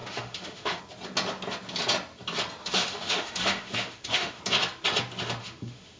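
Plastic panel-mount fuse holder being fitted by hand into a UPS case panel, its nut turned on the thread: a run of small plastic clicks and scrapes, a few each second.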